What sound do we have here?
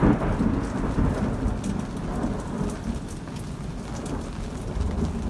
Soundscapes > Nature
Light rain with a loud thunderclap